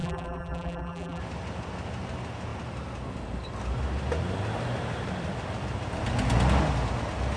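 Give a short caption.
Off-road 4x4 truck engine revving up and falling back again and again while driving through snow.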